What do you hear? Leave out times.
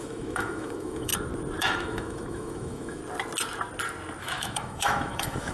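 Metal pole-line hardware being handled: about a dozen sharp, irregular clicks and clinks of steel parts knocking together.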